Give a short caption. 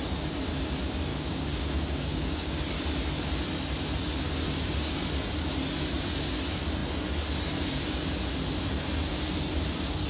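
Paint spray gun spraying basecoat onto a car panel.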